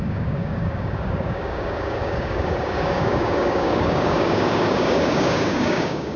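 Yellow on-track engineering vehicle running along the line and passing beneath the bridge: engine and wheel noise growing louder as it approaches, then dropping away quickly near the end as it goes under.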